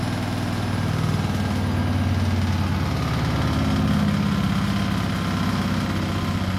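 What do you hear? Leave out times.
Front-loading washing machines running in a spin cycle: a steady mechanical hum of drum and motor.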